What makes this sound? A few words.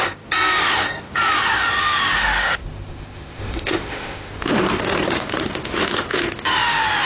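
power drill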